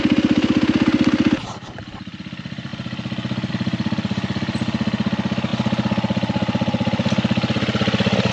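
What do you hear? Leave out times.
Yamaha WR450F single-cylinder four-stroke dirt bike engine running under load on a rocky climb, the throttle rising and falling.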